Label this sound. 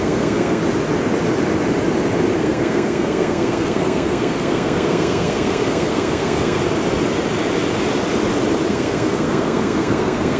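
mallet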